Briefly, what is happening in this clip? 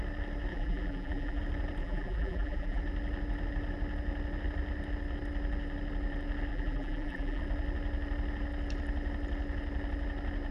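Steady motor drone heard underwater: a constant low rumble with an unchanging hum on top.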